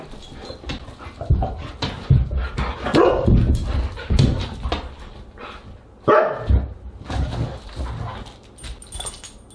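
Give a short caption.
Siberian huskies barking and yipping in play.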